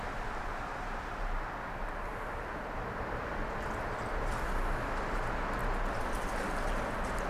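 Steady rumbling, rushing background noise, with a few faint ticks in the second half.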